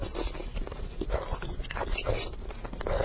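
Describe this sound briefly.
A person chewing and crunching food at close range, with frequent irregular sharp clicks and smacks of the mouth.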